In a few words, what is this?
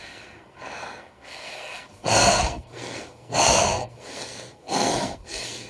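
breathing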